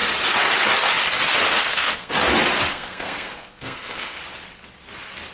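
Plastic packing material, bubble wrap and air-pillow film, rustling and crinkling as it is pulled out of a cardboard box. It is loudest for the first couple of seconds, with another short burst a little later, then thins to faint rustles.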